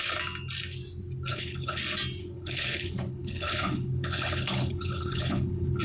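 Roasted whole spices and dals (coriander seeds, lentils, dried chillies) being poured into a stainless-steel mixer-grinder jar, the seeds and grains rattling and clinking against the metal in a run of short bursts. A steady low hum lies underneath.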